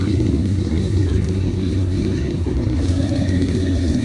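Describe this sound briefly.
A vehicle engine idling steadily.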